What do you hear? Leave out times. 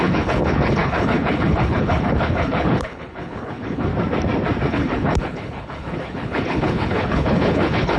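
Steam-hauled passenger train running along the line: a steady rush of wheel-on-rail noise and moving air, broken by several sharp clicks and a couple of sudden brief drops in level.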